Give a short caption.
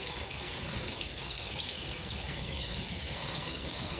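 Heavy rain pouring down steadily during a storm: a dense, even hiss of falling water with many small splashes of drops landing.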